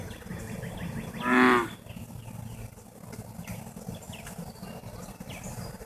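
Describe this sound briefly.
American bullfrog croaking in deep repeated notes.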